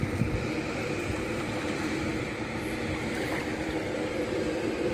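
Steady machinery drone, an engine-like hum that holds its pitch, with a few low knocks near the start.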